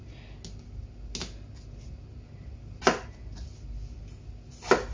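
Chef's knife chopping through peeled raw potato onto a plastic cutting board: three sharp knocks about a second and a half apart, with fainter ticks between.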